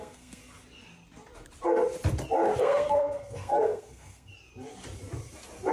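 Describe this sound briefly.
A dog barking, about nine barks in irregular bursts.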